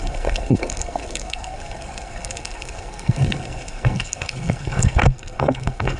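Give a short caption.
Underwater sound heard through an action camera's housing.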